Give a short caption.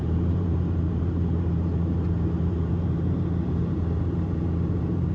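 Cabin drone of a Dash 8 Q400 turboprop airliner's engines and propellers on approach.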